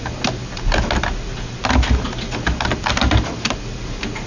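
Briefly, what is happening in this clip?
Typing on a black desktop computer keyboard.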